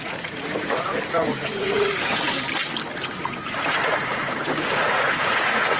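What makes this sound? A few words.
water splashing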